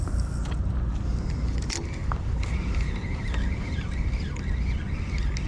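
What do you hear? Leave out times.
Wind rumbling on the microphone.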